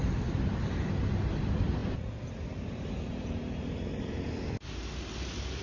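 City street traffic noise: a steady rush of passing cars with a heavy low rumble. It breaks off for an instant almost four and a half seconds in and then carries on much the same.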